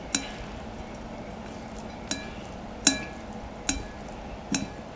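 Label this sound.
dishes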